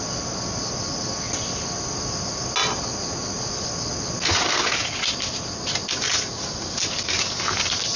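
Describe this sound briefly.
Baking paper being folded and creased by hand, crinkling in two long spells, with a few light ticks between them. A steady high chirring of insects runs underneath.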